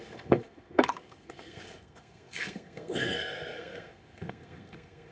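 Plastic gear-oil squeeze bottle being handled and squeezed while filling a truck's front differential: three sharp knocks, then a brief hiss and a longer crinkling rasp of the bottle about two and a half to three and a half seconds in.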